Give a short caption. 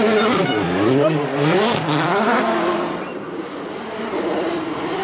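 Volkswagen Polo R WRC rally cars' turbocharged 1.6-litre four-cylinder engines revving hard, the pitch climbing and dropping through quick gear changes. The cars are heard in several separate passes.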